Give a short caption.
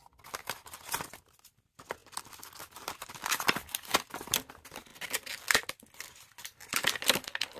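Clear plastic earbud packaging crinkling and crackling as it is pried open and the earbuds are pulled out.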